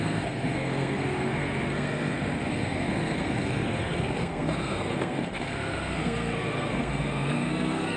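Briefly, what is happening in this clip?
Lotus Esprit V8 race car's engine at race pace, heard from inside the cockpit, loud throughout, its revs climbing and dropping again and again as it is driven through the gears and corners.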